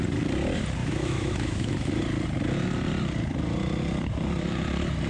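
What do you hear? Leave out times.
Off-road dirt bike engine running steadily while being ridden along a trail, with occasional short knocks and rattles.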